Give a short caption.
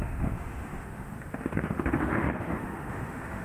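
Fireworks display going off in a continuous barrage of booms and crackles.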